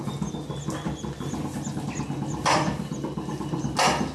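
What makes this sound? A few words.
food dropping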